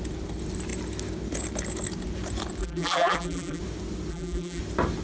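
Zipper on a small plastic character case being pulled: one quick rasp about three seconds in, and a shorter one near the end.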